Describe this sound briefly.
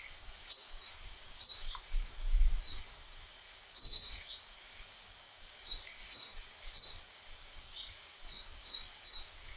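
A small bird chirping over and over.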